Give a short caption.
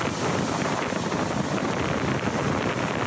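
Wind buffeting the microphone, a steady rumbling noise, over heavy surf breaking and washing up the beach.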